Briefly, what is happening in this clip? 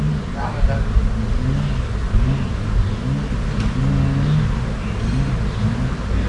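Honeybees buzzing around the microphone, the pitch rising and falling again and again as individual bees fly past.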